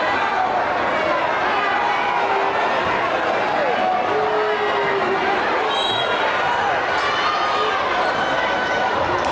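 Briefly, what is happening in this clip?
Basketball bouncing on a hardwood gym floor under the steady chatter and calls of a gym crowd, with sneakers squeaking sharply a few times.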